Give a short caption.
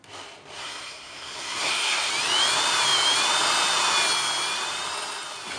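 Corded electric drill with a hole saw cutting through a flattened PVC pipe plate.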